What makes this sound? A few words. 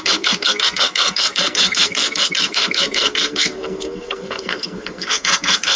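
metal file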